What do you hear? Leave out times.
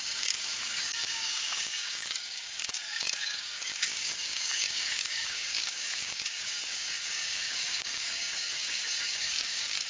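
Steel hand chisel paring and levering wood out of a small mortise in walnut: a dense, steady crackling and clicking of wood fibres being cut, with a few sharper clicks.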